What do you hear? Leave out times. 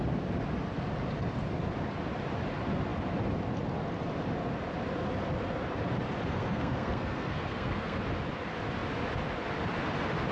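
Wind buffeting the microphone of a camera riding on a moving bicycle: a steady rushing noise with a low rumble.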